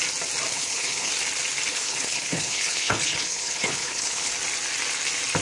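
Chicken thighs frying in oil in a nonstick pan with a steady sizzle, the braising water cooked off. A spatula knocks and scrapes against the pan about four times in the second half as the pieces are pushed around.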